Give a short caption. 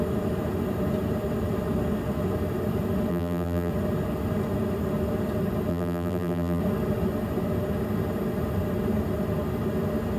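Trane S9V2 gas furnace running on high fire: a steady mechanical hum from its draft inducer and burners, even in level throughout.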